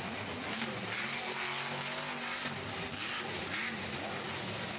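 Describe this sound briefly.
Monster truck's supercharged V8 engine revving hard and repeatedly as the truck drives over a crushed-car pile, with several short sharp bangs through the run.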